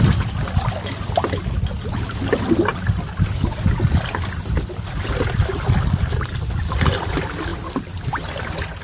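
Wind buffeting the microphone over water splashing and rushing along the hull of a small sailing trimaran under way, with irregular small splashes.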